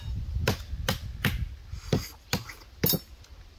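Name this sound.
crab shell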